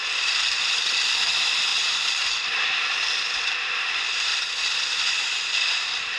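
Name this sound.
skis on snow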